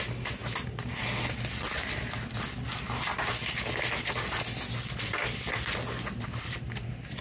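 Paper pages of a thick handmade junk journal being turned and unfolded by hand: faint, scattered rustles and soft crinkles of paper.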